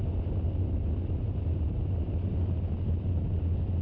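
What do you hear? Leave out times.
Spec Miata race car's inline-four engine running hard under load, heard through the onboard camera with wind noise.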